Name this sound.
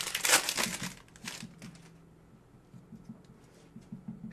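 card pack wrapper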